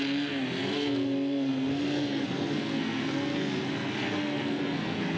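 Junk cars' engines running and revving on a dirt short track, several engines overlapping with their pitch rising and falling.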